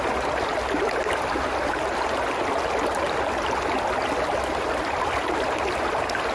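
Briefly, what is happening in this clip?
Shallow brook babbling over rocks: a steady rush of running water, with small gurgles and a few brief louder splashes scattered through it.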